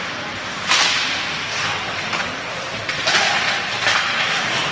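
Ice hockey play in a rink: a sharp crack about a second in, with lighter knocks at about three and four seconds, over a steady hiss of the arena.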